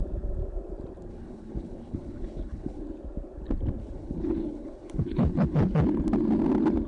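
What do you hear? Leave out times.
Muffled underwater sound of water moving around a submerged camera during snorkeling: a steady low rumble with a few sharp clicks.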